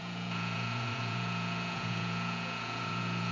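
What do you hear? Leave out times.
Hydraulic guillotine press running: a steady mechanical hum with a slow, even pulsing while the blade is driven down through kitchen sponges.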